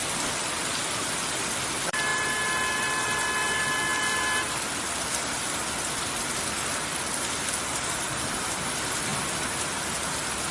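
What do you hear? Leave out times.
Heavy monsoon rain pouring steadily onto a street.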